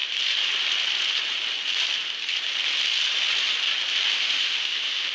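Heavy rain falling on a car's roof and windscreen, heard from inside the car as a steady hiss with fine drop hits.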